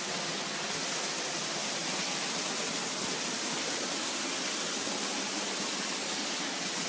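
Spouting Rock waterfall, spring water gushing from the cliff face, heard close up from beneath the falling water: a steady, full rush of water that turns more hissy about a second in.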